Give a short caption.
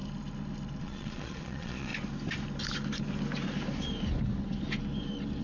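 Boat outboard motor running steadily at trolling speed, a constant low hum.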